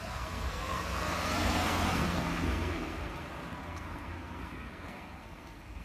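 A car drives past close by: its engine and tyre noise swell to a peak about one and a half seconds in, then fade away.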